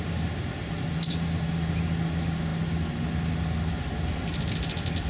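Oregon dark-eyed juncos giving short, high chip calls, the loudest about a second in, with a quick rapid twitter near the end, over a steady low hum.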